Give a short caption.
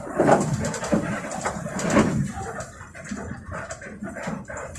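Bus cabin noise while creeping over a rough, partly unpaved road: the engine running under irregular rattles and knocks from the body and fittings as it bumps along.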